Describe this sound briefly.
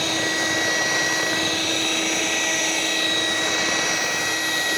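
A vintage Hoover F4225 shampoo polisher's electric motor runs at a steady speed, spinning its brushes on a wet, shampooed surface, with a steady whine.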